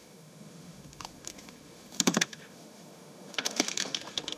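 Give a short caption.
Small clicks and knocks from handling a caught cod and unhooking a soft-plastic lure from its mouth on a plastic kayak.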